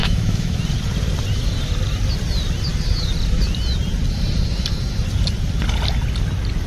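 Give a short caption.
Steady low outdoor rumble.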